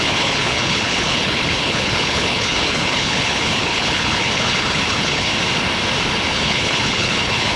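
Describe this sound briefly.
Steady hiss with a faint, unchanging high tone: the recording device's own noise in an otherwise quiet room, with no distinct sound events.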